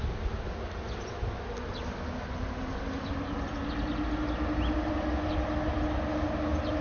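EU07 electric locomotive pulling away with a passenger train: a steady electric hum that rises slightly in pitch about one and a half to two and a half seconds in and then holds, over a low rumble.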